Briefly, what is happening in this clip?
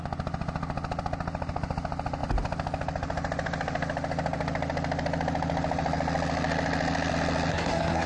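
Small helicopter coming in low and landing.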